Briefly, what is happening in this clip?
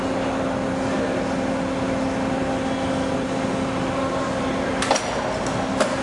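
Pines AD 35 hydraulic CNC tube bender running through a bend cycle: a steady hum from its hydraulic pump and drive motor, with several sharp clicks and knocks at irregular moments as the machine cycles.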